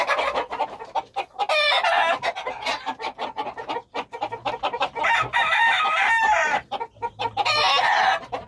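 Ajiseco gamecock crowing: several calls, the longest about a second and a half in the middle, with short clicks between them.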